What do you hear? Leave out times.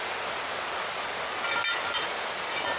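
Clear mountain stream rushing steadily.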